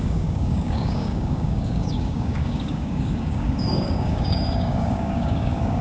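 Outdoor ambience: a steady low rumble with faint bird calls over it, a few short chirps and trills and two clear high whistles about three and a half seconds in.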